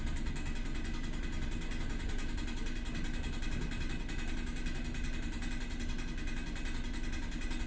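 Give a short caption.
ER2 electric multiple unit running along the line, heard from inside a carriage: a steady, loud rumble with a constant hum over it.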